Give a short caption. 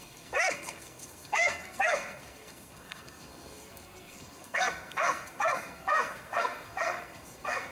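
Hunting hound baying as it works a hare's scent trail: a couple of barks.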